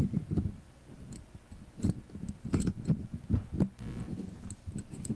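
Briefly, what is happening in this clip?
Handling noise on the camera's own microphone as a fisheye lens attachment is fitted onto the lens: irregular low thumps and knocks from fingers and plastic on the camera body, with a few sharp clicks.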